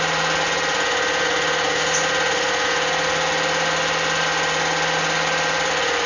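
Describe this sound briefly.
8mm film projector running: a steady mechanical whir and hum with an even hiss and a few faint ticks.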